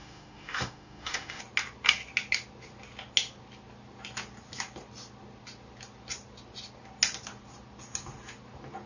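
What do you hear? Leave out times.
Gold foil origami paper crinkling and crackling faintly as it is folded and creased by hand: irregular sharp ticks.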